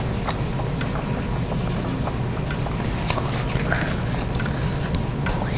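Several wooden pencils scratching faintly on paper, with light scattered ticks of lead on the sheets.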